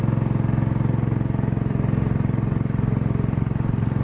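Small boat's motor running steadily at an even pace.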